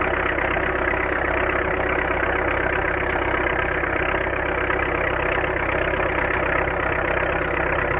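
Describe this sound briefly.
Vintage Bukh tractor's diesel engine running steadily under load as it pulls a seed drill across the field.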